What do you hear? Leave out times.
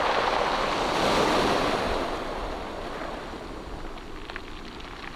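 Sea surf breaking and washing up the beach.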